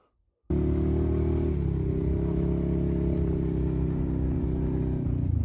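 A vehicle's engine running loud and steady as it drives. It cuts in suddenly under half a second in, its note shifts slightly about one and a half seconds in and drops near the end.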